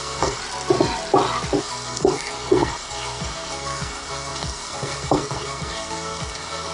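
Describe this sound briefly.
Wooden spoon stirring chopped onion and chicken pieces in a frying pan, with sharp irregular knocks of the spoon against the pan over a faint frying sizzle.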